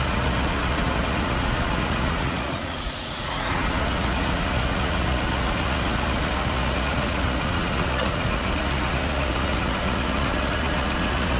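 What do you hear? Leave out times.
Scania R124 truck's 12-litre six-cylinder diesel running steadily at idle.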